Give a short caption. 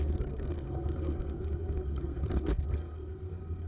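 Wind buffeting a bicycle-mounted camera's microphone while riding, with the bike rattling and clattering over bumps in the path.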